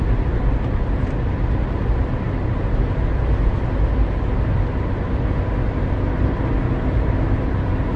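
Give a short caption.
Steady low rumble with a faint constant hum over it, unchanging throughout.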